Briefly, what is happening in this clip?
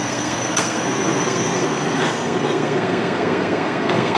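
CT scanner running a scan.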